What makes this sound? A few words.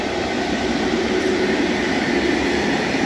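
freight train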